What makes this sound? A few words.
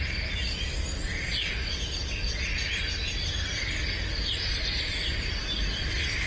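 birds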